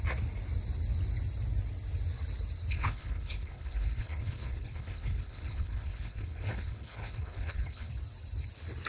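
Crickets trilling in a steady, unbroken high-pitched chorus at nightfall.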